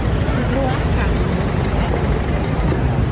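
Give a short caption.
Busy city-square ambience: road traffic running steadily, with a low rumble and faint voices of passers-by.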